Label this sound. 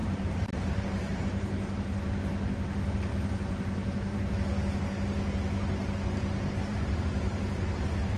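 locomotive engine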